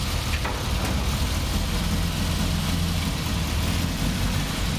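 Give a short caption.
1991 Rover Mini Cooper's four-cylinder engine running at idle just after starting, its low, pulsing rumble echoing off the concrete of a parking garage.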